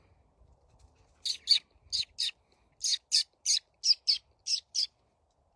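Florida scrub-jay giving a quick series of about eleven short, harsh calls, mostly in pairs, starting about a second in and stopping about four and a half seconds in.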